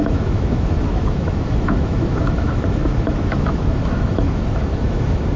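Light knocks and clicks of boat hulls bumping: a quick cluster of four or five near the start, then a few single taps spaced a second or more apart.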